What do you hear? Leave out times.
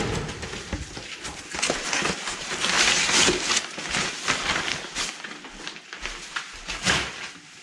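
Plastic and paper bags rustling and crinkling as hands dig through a garbage can and lift bags out, coming and going in loud stretches.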